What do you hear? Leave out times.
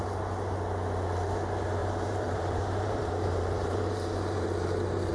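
Tractor engine running steadily under load as it pulls a zonal tillage implement through dry ground, with the rushing noise of the discs, ripper tine and crumble roller working the soil.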